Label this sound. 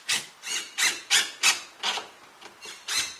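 rubbing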